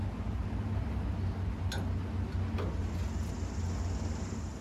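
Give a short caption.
A few separate light metal clicks and knocks as a steel angle-iron floor-frame piece is handled and set into place in a car body, over a steady low hum.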